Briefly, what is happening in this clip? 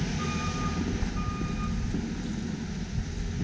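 New Holland L228 skid steer loader's diesel engine running steadily.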